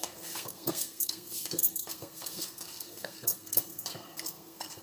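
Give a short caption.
Fingers stirring and pressing dry flour on a ceramic plate: faint, scattered scratches and small taps, with a low steady hum underneath.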